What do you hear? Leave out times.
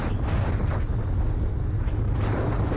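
Heavy wind buffeting the microphone of a moving motorcycle: a loud, steady rumbling rush.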